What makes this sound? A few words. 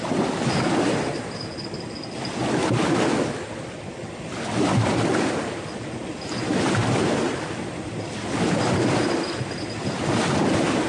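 waves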